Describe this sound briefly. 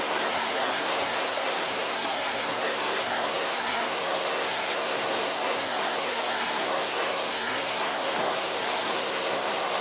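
Water pouring over a river weir right in front of the microphone: a steady, even rush with no break.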